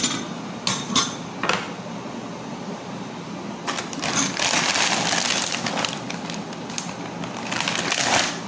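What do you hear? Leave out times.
Handling noises from items on a kitchen counter: a few sharp clicks and clinks.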